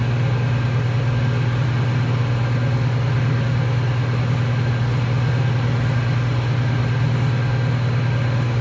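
IBM 5160 PC XT running: a steady low hum and fan whir from its power supply fan and spinning hard drive, with a faint even hiss.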